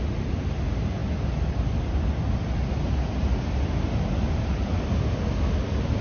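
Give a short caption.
Whitewater of the Cleddau River pouring through the Chasm's narrow carved-rock gorge: a steady, loud rush that grows a little louder over the stretch.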